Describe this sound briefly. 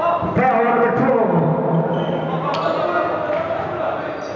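Voices of players and spectators echoing through a gym during a basketball game, with a basketball bouncing and a few sharp thuds on the court.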